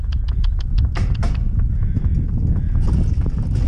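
Pony's hooves clip-clopping in a quick, even rhythm, sharpest over the first second and a half, with the steady low rumble of the cart rolling over a gravel track underneath.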